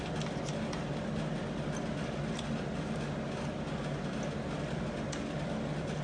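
Steady low hum with a few faint, sharp metallic clicks of a socket tool and bolts being handled at the open clutch housing of a motorcycle engine.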